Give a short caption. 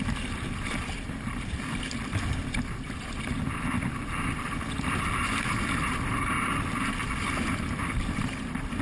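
Water rushing and splashing against the hull of a kayak being paddled through riffles, over a steady low rumble of wind on the microphone, with the splashing louder in stretches.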